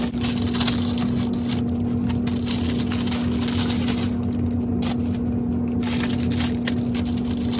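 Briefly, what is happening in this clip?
Panels and small plastic connectors of a cube storage organizer clicking, knocking and clattering as they are handled and fitted together, with some rustling of packaging. A steady low hum runs underneath.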